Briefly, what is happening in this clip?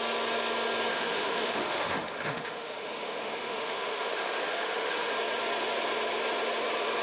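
West Bend hot-air corn popper running.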